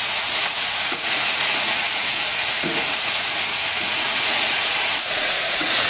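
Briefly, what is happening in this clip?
Jamun khukhdi mushrooms frying in hot oil with onion and chilli in a kadhai: a steady sizzle, with a few light scrapes as a metal slotted spoon stirs them.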